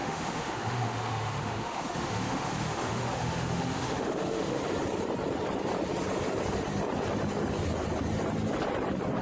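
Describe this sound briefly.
Steady engine rumble and road noise of a moving vehicle on the road, with tyre and wind noise; the low engine hum shifts in pitch a few times.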